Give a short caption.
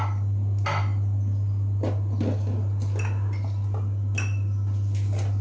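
A stainless steel pot of soto broth heating on a gas stove, with scattered ticks and pops from the pot and the bubbling liquid.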